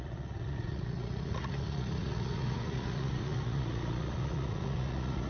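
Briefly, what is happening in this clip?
Motorcycle engine running as the bike rides along at low speed, the revs rising a few times with the throttle, over a steady haze of road noise.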